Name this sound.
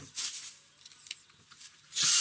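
drill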